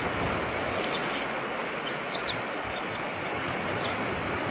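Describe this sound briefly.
Bald eagle chick peeping in many short, high, irregular chirps over a steady rush of wind and surf.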